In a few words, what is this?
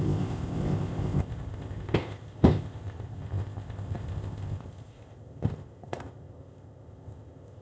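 hard case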